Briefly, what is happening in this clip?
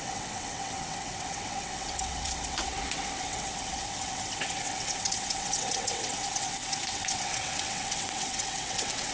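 Panko-breaded potato salad ham cutlets shallow-frying in oil in a frying pan.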